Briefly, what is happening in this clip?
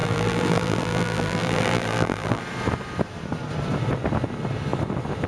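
Snowmobile engine running at trail speed. Its note slowly climbs and drops back several times as the throttle changes.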